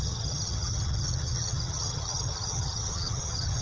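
Insects chirping in a steady, pulsing high chorus, over a low rumble that swells about a second in.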